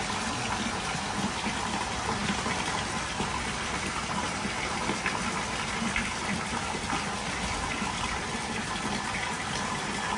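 Steady splashing of a small water spout pouring into an outdoor pool. It stops abruptly near the end.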